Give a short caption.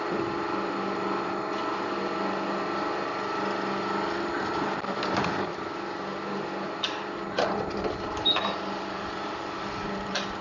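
Computerized flat knitting machine running, its carriage travelling along the needle bed with a steady mechanical hum.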